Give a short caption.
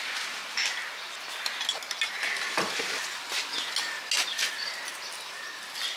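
Charcoal lumps and wooden kindling sticks clinking and knocking as they are set by hand into a steel grill tray.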